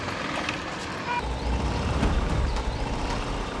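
Motorbike engines running on a street, with a deeper, louder rumble setting in about one and a half seconds in.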